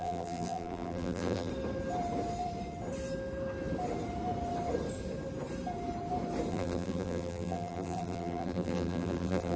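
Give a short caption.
Executive passenger coaches of the Arjuno Ekspres rolling past close by as the train pulls out, with a steady rumble of wheels on the rails.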